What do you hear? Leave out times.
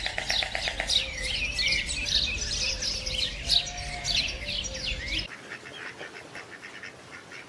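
A flock of birds calling and chattering loudly.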